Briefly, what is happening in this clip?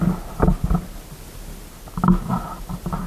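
Footsteps on a wooden plank boardwalk.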